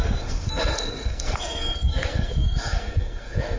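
Irregular low thumps and rumble on the microphone of a handheld camera being carried along a forest trail, with a few faint, thin, steady high tones above.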